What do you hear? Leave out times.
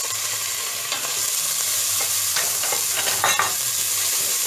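Diced calabresa sausage sizzling in hot oil in a stainless steel pan as it is tipped in and stirred with a spatula. A steady frying hiss.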